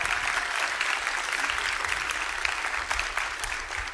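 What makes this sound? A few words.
audience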